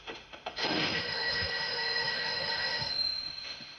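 Telephone bell ringing: one long ring that starts suddenly about a second in and fades out near the end. Faint newspaper rustling comes just before it.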